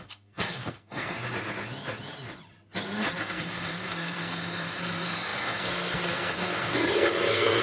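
Countertop blender motor run in a few short bursts with brief stops in the first three seconds, then running continuously, blending tomatoes and soaked sun-dried tomatoes into a sauce.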